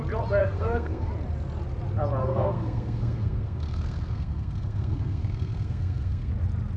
S Cliff, Bridlington, UK - race the waves ...
race the waves ... beach straight line racing ... motorbikes ... cars ... vans ... flat beds ... americana ... xlr sass on tripod to zoom h5 ...